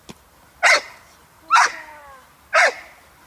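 Six-month-old American Staffordshire terrier puppy barking four times, about one bark a second.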